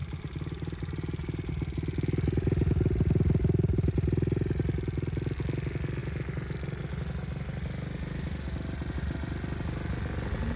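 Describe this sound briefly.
Honda Gorilla Z50J's small four-stroke single-cylinder engine idling through a Takegawa full exhaust.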